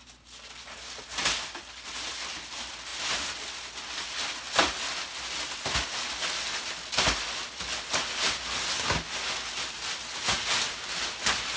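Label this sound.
plastic wrap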